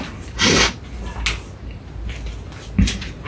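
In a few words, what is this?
breathing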